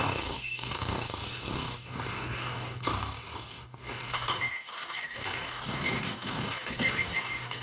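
China cups, saucers and teapot clinking and rattling over a steady low hum, the clatter growing dense for the last few seconds.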